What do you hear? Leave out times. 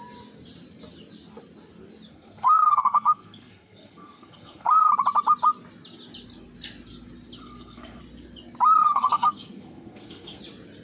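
Zebra dove (local Javanese perkutut) cooing.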